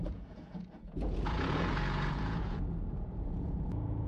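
Van's RV-8's 180 hp four-cylinder Lycoming engine and propeller running steadily at low power, growing louder about a second in. A hiss sits over it for about a second in the middle.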